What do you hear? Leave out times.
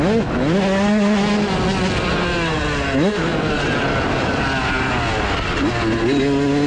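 2018 Yamaha YZ125's 125 cc single-cylinder two-stroke engine being ridden hard, its pitch rising and dropping back again and again as the throttle and gears change. The main jetting is set a little on the rich side, which the rider puts down to the hot weather.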